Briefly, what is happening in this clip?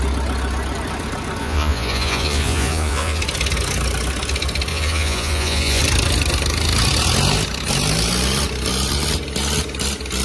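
Tractor diesel engines running hard under heavy load in a tractor tug-of-war, chained against each other. The revs rise and fall.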